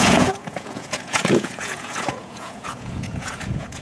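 A brief bit of voice in the first half second, then near silence with a few faint, scattered clicks.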